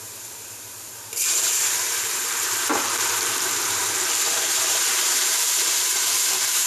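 Onions and spices frying in oil in an aluminium pressure cooker: a faint sizzle that jumps to a loud, hissing sizzle about a second in, with one sharp knock of the wooden spatula against the pot a second and a half later. The loud sizzle cuts off suddenly at the very end.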